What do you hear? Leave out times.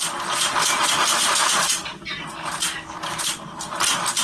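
Toy fishing game running.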